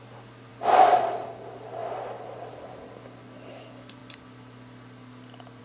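A man's heavy exhale into a close desk microphone about a second in, fading into faint breathing, with a couple of soft clicks a few seconds later.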